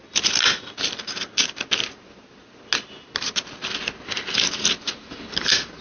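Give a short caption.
Soft freezer frost crunching.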